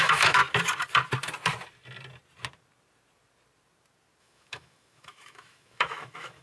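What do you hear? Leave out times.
Plastic ship-model hull parts being handled and test-fitted by hand: light clicks, taps and the rubbing of plastic on plastic.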